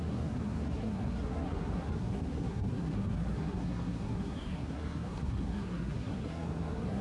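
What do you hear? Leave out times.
Steady low machine hum.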